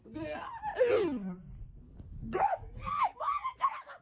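A person laughing loudly: one long falling cry in the first second or so, then a run of short laughing bursts near the end.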